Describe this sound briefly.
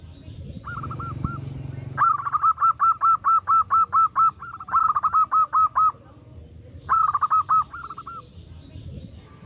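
Female zebra dove (perkutut) calling.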